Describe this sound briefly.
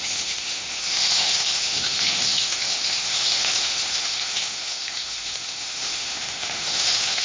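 Shredded potato balls dropped into hot oil in a kadai, sizzling and crackling as they deep-fry.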